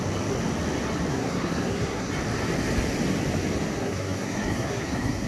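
Steady, loud noise of surf and wind rumbling on the microphone.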